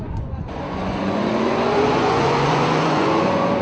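A Toyota pickup truck drives past close by, its engine note rising steadily as it accelerates. The sound swells from about a second in and fades near the end.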